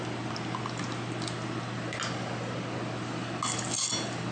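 A few faint sharp clicks and taps on a glass mason jar packed with chicken and sauce while it is being debubbled, the loudest cluster near the end, over a steady low hum.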